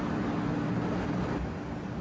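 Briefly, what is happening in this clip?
Steady hum and hiss of a 500 series Shinkansen standing at a station platform, mixed with platform ambience.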